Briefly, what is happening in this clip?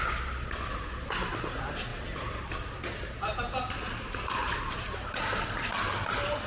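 Pickleball rally.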